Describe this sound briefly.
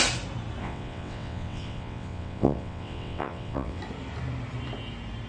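Hard objects being handled.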